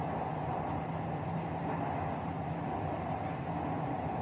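Metro train running through a tunnel: a steady rumble with a low hum, at an even level throughout.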